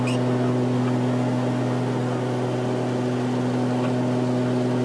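Inside the cabin of a Beechcraft Duke B60, the twin turbocharged six-cylinder piston engines and propellers drone steadily in flight, with a deep, even hum.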